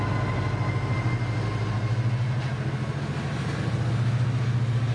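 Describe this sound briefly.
MARC MP36PH-3S diesel locomotive running, with a steady low engine drone and rail noise from the commuter train moving through the station.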